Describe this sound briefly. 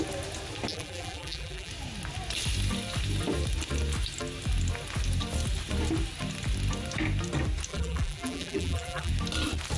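Chopped garlic sizzling in hot oil in a steel wok, with many small clicks and scrapes from a metal spatula stirring it against the pan.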